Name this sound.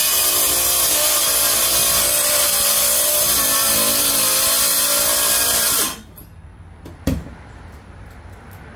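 circular saw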